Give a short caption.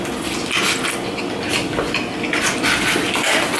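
Metal fork clicking and scraping against a foam takeout container.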